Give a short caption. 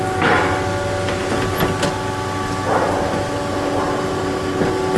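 Scattered sharp clicks and metallic taps as clecos are set and the aluminium wing skin is handled. Under them runs a steady hum of several held tones.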